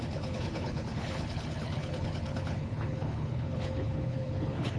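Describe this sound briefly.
Diesel engines of JCB 3DX backhoe loaders running steadily while digging, a low rumble with a steady hum above it.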